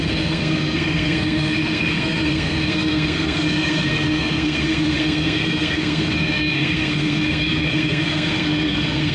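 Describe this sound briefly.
Long freight train of hopper wagons rolling past: a continuous rumble of wheels on rail, with a steady hum whose pitch sinks slightly over time.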